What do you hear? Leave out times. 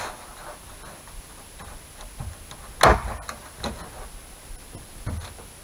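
Scattered knocks, taps and scrapes from hand work on a small wooden shack's roof.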